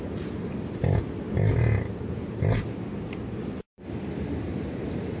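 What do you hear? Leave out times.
Penned young livestock grunting, a handful of short grunts spread through, over steady low background noise.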